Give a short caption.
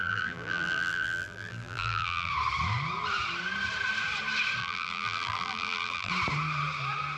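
Cars drifting through a coned gymkhana course: tyres squealing in long sustained screeches while the engines rev up and down.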